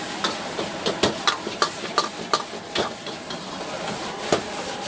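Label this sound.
wok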